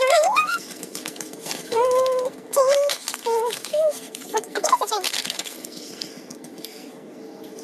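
A young child's high-pitched voice making short wordless exclamations and a rising squeal in the first half, mixed with small clicks and crinkles of cardboard as a chocolate advent calendar door is pushed open.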